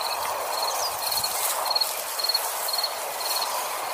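A cricket chirping faintly at an even pace, about two short trilled chirps a second, over a soft steady hiss of outdoor ambience.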